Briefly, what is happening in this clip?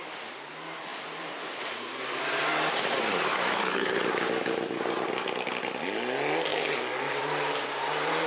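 Rally car engine revving hard, its pitch climbing and dropping again and again with the gear changes as it is driven at speed on a gravel stage.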